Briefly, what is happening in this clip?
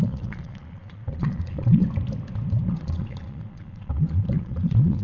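Underwater noise heard through a GoPro's waterproof housing.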